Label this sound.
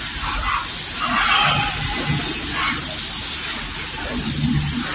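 spray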